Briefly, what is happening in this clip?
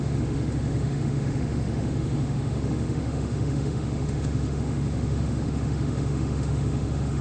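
Vehicle engine and road noise while driving, a steady low drone.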